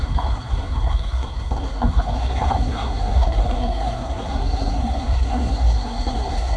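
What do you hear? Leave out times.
A trailer boat's engines running steadily underway while trolling, with the rush of the wake water behind.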